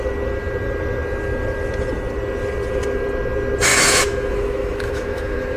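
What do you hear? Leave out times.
Battery charger running, a steady hum with a faint high whine, still charging: the battery's low-temperature cutoff has not yet tripped.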